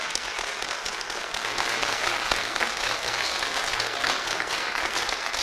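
Audience applauding, many people clapping at once at a steady level.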